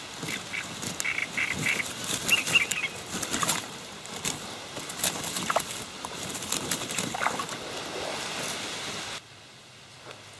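Crucian carp being put into a mesh keepnet at the water's edge: rustling net, small splashes and clicks as it is handled, with a short run of high calls about one and a half seconds in. It drops to a quieter background near the end.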